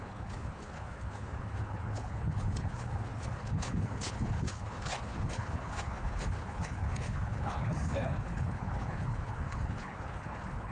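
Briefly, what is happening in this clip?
Hoofbeats of a Friesian gelding trotting on the dirt footing of a round pen under a rider, a run of irregular knocks over a steady low rumble.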